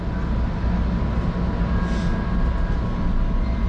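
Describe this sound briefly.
Steady low rumble heard from inside a METRO light-rail car.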